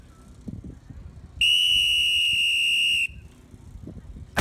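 A long, steady high-pitched signal tone sounding for about a second and a half, then about a second later a single sharp starting-pistol shot that starts the race.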